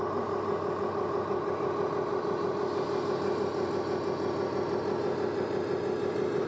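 A remote-controlled Volvo FH model truck's sound module playing a diesel engine at idle: a steady, even drone.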